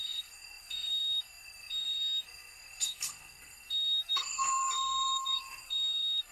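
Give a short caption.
Fire alarm control panel's buzzer sounding in alarm.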